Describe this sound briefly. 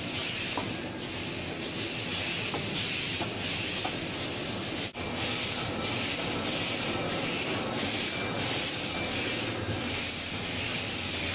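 Machinery noise of an automated bread-roll handling line, with conveyor belts and robots running.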